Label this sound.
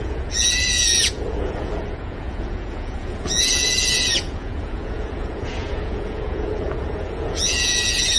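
bird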